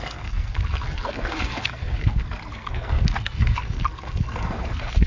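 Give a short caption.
Water splashing and sloshing around a kayak as it moves along the river, with irregular splashes throughout.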